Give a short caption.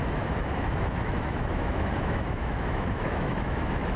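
Pontiac Grand Prix GTP coming up a gravel road and passing by, its sound swelling and fading.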